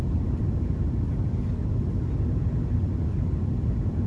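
Room tone: a steady low rumble with no distinct sounds.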